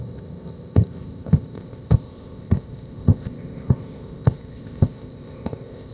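Crickets trilling steadily. From about half a second in, nine sharp knocks come at an even pace, a little over half a second apart, and they are the loudest thing heard.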